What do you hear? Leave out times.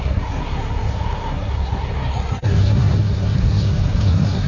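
A motor yacht's engine hums steadily at low cruising speed while small birds chirp from the banks.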